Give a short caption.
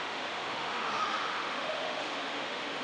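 Steady background hiss in a large room, with a few faint, indistinct short sounds.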